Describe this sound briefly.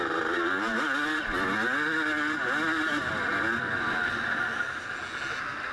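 1989 Honda CR250's single-cylinder two-stroke engine being ridden hard on a motocross track. Its pitch rises and falls over and over as the rider accelerates, shifts and backs off.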